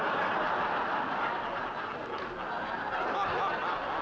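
Studio audience laughing at a punchline, loudest at the start and easing off a little, heard through an old 1941 radio broadcast recording.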